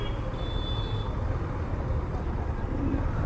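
KTM Duke 390 motorcycle riding slowly in heavy traffic, heard from the rider's camera: a steady low engine and road rumble. A brief thin high-pitched tone sounds about half a second to a second in.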